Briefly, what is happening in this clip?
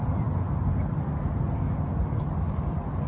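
Steady low outdoor rumble with a faint steady hum.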